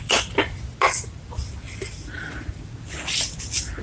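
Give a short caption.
Carving knife slicing shavings off the back of a wooden ladle bowl: a quiet string of short, crisp cuts at an irregular pace, taking down the axe marks in the rough-shaping stage.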